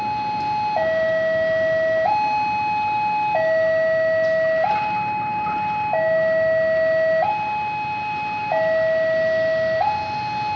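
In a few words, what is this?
level crossing alarm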